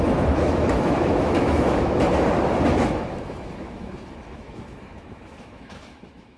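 Shatabdi Express train running at speed over a steel truss bridge, heard from an open coach doorway: a loud, dense rumble and rattle of wheels on rails. About three seconds in, as the train leaves the bridge, the noise drops sharply and then fades away.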